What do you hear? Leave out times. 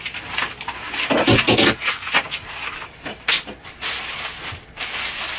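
Hand brush sweeping debris and dried dirt across a grimy kitchen floor into a plastic dustpan: irregular bristle-scraping strokes with pauses and a few knocks of the pan.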